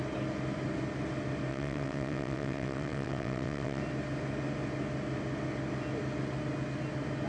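Engine of fire apparatus running steadily at a constant speed, a continuous multi-tone drone with no change in pitch.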